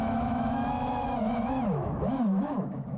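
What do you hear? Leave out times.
Motors and propellers of a 6S FPV freestyle quadcopter, heard from on board.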